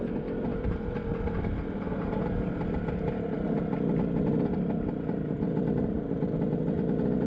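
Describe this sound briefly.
Classic two-stroke scooter engine running at low speed, its pitch rising and falling several times as the throttle is opened and closed.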